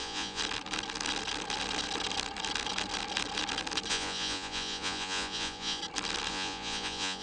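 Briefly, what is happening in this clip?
Steady rumble and rattle of a bicycle ride over a rough forest dirt and gravel track. The tyres roll over the uneven ground and the mounted camera is jolted by it, with constant fine rattling throughout.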